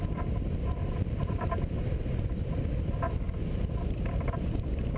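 Airflow buffeting the microphone of a camera mounted on a hang glider in flight: a steady, loud, low rumble of wind noise, with a few faint, irregular ticks.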